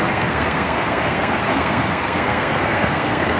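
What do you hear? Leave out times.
Shallow brook water rushing steadily over rocks and along shelves of ice, with small falls upstream.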